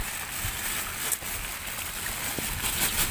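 Steady hiss of rain falling on forest leaves, with a few faint light taps.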